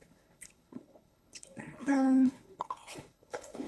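Close-up chewing and crunching of a strawberry-creme Oreo sandwich cookie, with scattered crisp crackles and mouth sounds. About two seconds in comes a short, steady hummed "mmm" of enjoyment, the loudest sound.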